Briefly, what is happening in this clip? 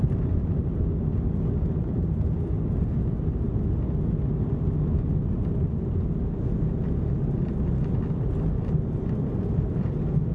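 Cabin noise of an Airbus A319 on its landing rollout.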